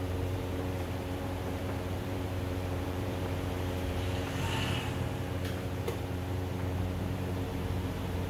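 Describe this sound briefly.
Steady machine hum with several steady tones.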